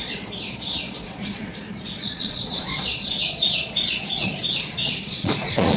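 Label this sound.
bird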